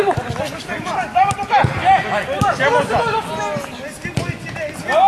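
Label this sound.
football match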